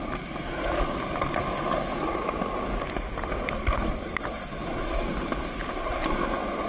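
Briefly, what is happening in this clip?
Skateboard wheels rolling fast over wet asphalt and through puddles, throwing up spray.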